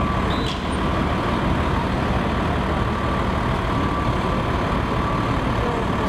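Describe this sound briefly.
Diesel engine of a Hino box truck running at low speed as it creeps through a course, in a large echoing hall.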